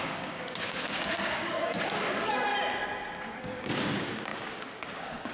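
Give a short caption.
Ball hockey play in an echoing gymnasium: repeated sharp clacks of sticks hitting the plastic ball and the hardwood floor, with players' voices calling out between them.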